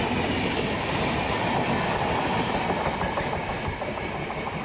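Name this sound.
passenger train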